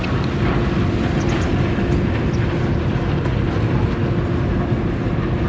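Steady low outdoor rumble with a faint constant hum running through it and a few light ticks.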